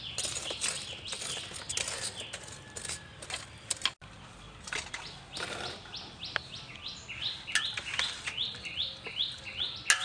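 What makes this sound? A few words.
rooster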